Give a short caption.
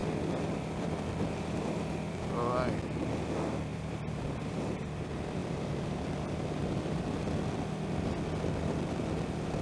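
Motorcycle engine running at a steady cruise, a steady low drone under wind rush on the microphone.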